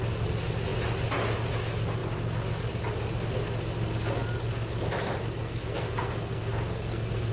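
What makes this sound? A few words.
engine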